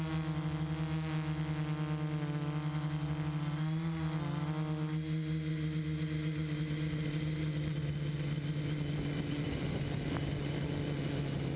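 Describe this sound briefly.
Electric motors and spinning propellers of an FPV multirotor drone, heard from its onboard camera as a loud, steady drone-like hum that shifts a little in pitch with the throttle.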